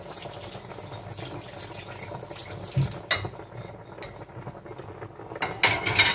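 Cream sauce in a pan bubbling steadily as it comes to the boil. A single click about three and a half seconds in, then a few louder clattering scrapes of the utensil against the pan near the end.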